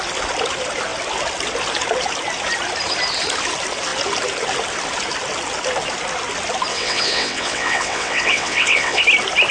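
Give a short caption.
Steady outdoor hiss like trickling water.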